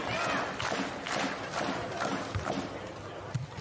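Low crowd murmur from spectators around a beach volleyball court, with scattered faint claps and calls. Several sharp smacks of a volleyball being struck come through, the loudest about three and a half seconds in.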